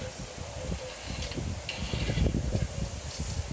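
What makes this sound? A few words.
wind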